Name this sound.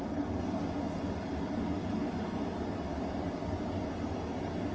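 dishwasher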